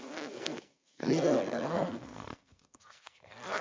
Sound effects > Objects / House appliances
A recording of a small rucksack zip being opened and closed. Fast and slow. Edited in RX11.